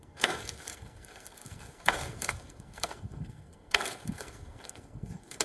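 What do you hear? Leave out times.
A stick thrashing and raking the dry branches of a dead conifer: a run of sharp woody cracks, about six in all, with branch scraping and rustling between. This is raking a tree to mimic a bull elk rubbing its antlers.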